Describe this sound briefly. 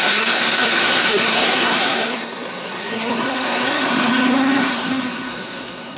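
Small hatchback's engine running steadily.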